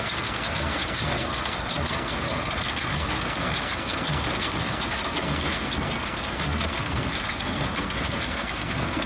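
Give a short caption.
A Kirgizstan small square hay baler running while it picks up and compresses hay, with a dense, rapid clatter over the engine of the tractor towing it.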